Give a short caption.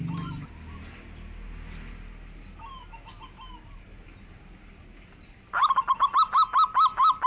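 Zebra dove (perkutut) cooing.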